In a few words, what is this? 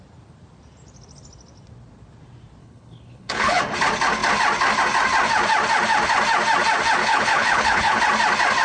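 diesel engine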